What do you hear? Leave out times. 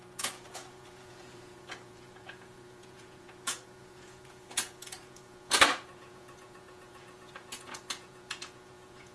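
Vintage Zenith console record changer cycling as a record starts: scattered mechanical clicks and knocks from the changer and tonearm.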